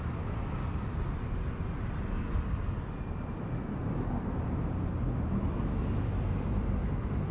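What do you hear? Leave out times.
City street traffic: the steady rumble of motor vehicles and their tyres passing close by.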